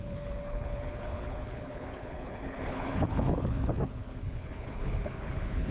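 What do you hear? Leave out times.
TurboAnt V8 electric scooter riding along a concrete sidewalk: wind buffeting the microphone over a low tyre rumble, with a steady high whine from the 450-watt hub motor.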